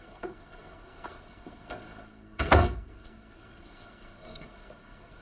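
A door shuts with a single loud thud about two and a half seconds in, with a bunch of keys jingling and small clicks around it.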